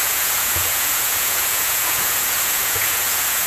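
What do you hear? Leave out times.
A person swimming in a pool.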